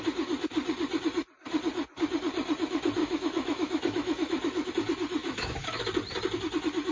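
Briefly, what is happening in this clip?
7.3 Powerstroke turbo-diesel V8 cranking over on the starter in a fast, even rhythm, with a few brief breaks and occasional louder pops. It is a hard cold start in the low 20s °F without the block heater plugged in, the engine struggling to catch while blowing white smoke.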